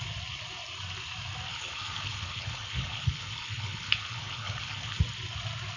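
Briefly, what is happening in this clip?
Mysore bonda batter balls deep-frying in hot oil: a steady sizzle and bubbling.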